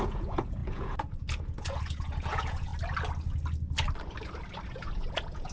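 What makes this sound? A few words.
water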